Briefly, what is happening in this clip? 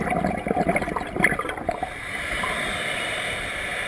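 Underwater sound through a camera's waterproof housing.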